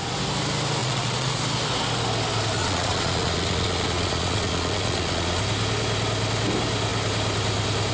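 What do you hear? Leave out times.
Harley-Davidson Night Train FXSTB's 1584 cc V-twin idling steadily.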